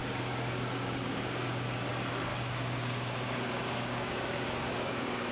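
Case International farm tractor's diesel engine running at a steady, even speed as the tractor drives slowly past, with no revving.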